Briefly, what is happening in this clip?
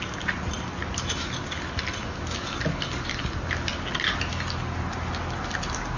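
Cats crunching dry kibble from their bowls: faint chewing with scattered sharp clicks of kibble and teeth against the bowls.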